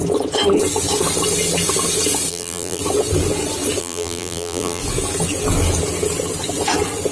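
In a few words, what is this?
water tap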